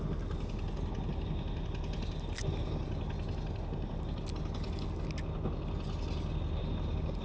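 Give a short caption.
Small stern-mounted engine of a wooden river boat running steadily at low speed.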